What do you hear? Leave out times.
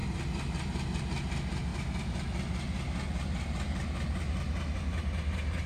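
Alco WDM-3A diesel-electric locomotive's turbocharged V16 ALCO 251 engine chugging slowly as it hauls a passenger train away.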